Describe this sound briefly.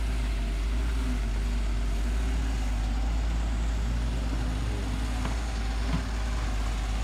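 Wheeled excavator's diesel engine running steadily while the machine digs earth, a continuous low rumble with a few faint clicks of the bucket and arm.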